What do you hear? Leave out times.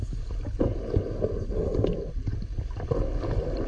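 Gurgling, sloshing water with scattered knocks, heard underwater.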